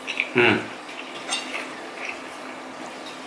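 A man chewing a big cheeseburger, with a short low grunt about half a second in and a few light clicks of a knife and fork against a plate.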